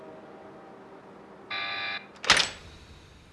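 An electric door buzzer sounds for about half a second, then a single sharp, loud clack from the door.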